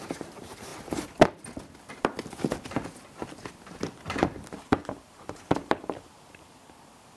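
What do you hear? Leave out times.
Bare hands slapping, patting and smearing wet paint on paper on a wooden easel board.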